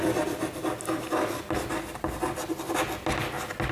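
Chalk writing on a chalkboard: short scratchy strokes with several sharp taps as the letters are formed.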